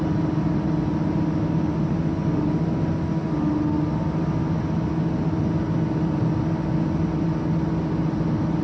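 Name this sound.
vertical lathe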